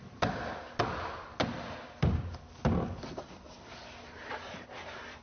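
Plastic door trim panel being pressed onto a car door: five sharp knocks about half a second apart as its retaining clips are struck home, the fourth and fifth heaviest.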